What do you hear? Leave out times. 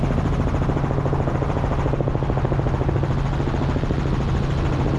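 Helicopter in flight, picked up by a camera mounted outside the cabin.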